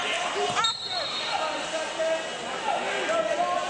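Wrestling shoes squeaking on the mats, many short rising-and-falling squeaks overlapping, over the voices in a large echoing hall.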